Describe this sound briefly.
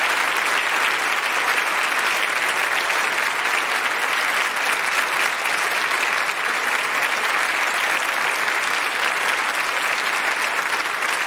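Loud, steady applause from a large audience at the close of a choir performance.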